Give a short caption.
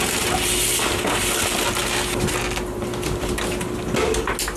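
Rummaging in a refrigerator.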